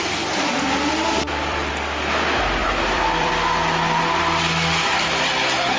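Drift cars' engines running hard at high revs, their note shifting up and down, as one car pulls away from the bend and the next approaches.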